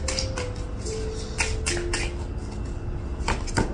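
Tarot cards being shuffled and handled, quiet scattered clicks and flicks of the card stock.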